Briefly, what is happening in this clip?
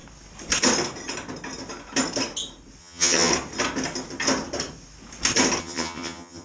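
A 1939 Allis-Chalmers B tractor being hand-cranked for a choked cold start at 31 °F.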